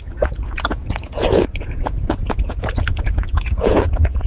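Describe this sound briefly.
Close-miked biting and chewing of a dessert.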